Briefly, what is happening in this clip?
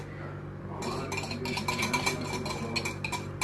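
Wire whisk stirring yogurt in a metal pot, its wires clicking rapidly and unevenly against the pot's sides.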